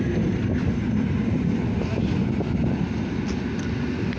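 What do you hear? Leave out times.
Koleje Mazowieckie suburban electric multiple unit running past along the platform: a steady rumble of wheels and cars with occasional faint clicks.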